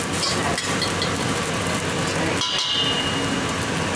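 Egg with soy sauce sizzling in a very hot wok as it is stirred and scrambled, the utensil ticking against the pan about four times a second at first. About two and a half seconds in, a sharp metal clink rings briefly.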